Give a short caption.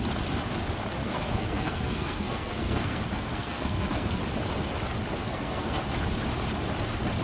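Large hot spring gurgling constantly, a steady, even rush of bubbling water with no pauses.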